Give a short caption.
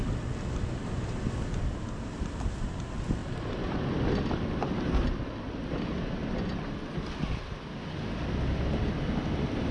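2020 Toyota 4Runner TRD Off Road driving on a rough dirt trail: a steady low rumble of its V6 engine and tyres on dirt, with wind on the microphone and a few sharp knocks as it goes over the bumps.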